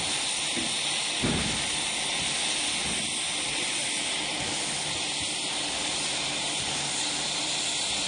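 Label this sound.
steam locomotive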